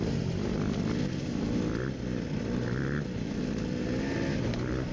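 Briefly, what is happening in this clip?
Enduro dirt bike engine, heard from on board while riding, revving up and down through the gears: the pitch climbs again and again and drops back at each shift or throttle lift.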